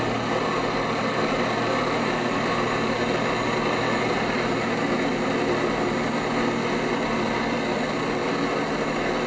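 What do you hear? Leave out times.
Jet ski engine running steadily at a constant pitch, pumping water through the hose to a flyboard, with the rush of the board's water jets and spray.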